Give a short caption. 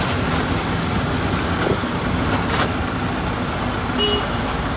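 Steady road traffic noise from a busy street, with a few sharp clicks scattered through it.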